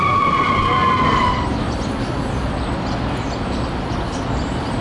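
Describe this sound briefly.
Busy city street traffic noise.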